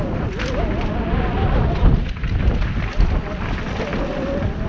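Mountain bike descending a dirt forest trail at speed, heard from a helmet-mounted camera: wind buffeting the microphone, tyres rumbling over the dirt and the bike rattling over roots and bumps, with a hard jolt about two seconds in. A faint wavering tone comes and goes above the noise.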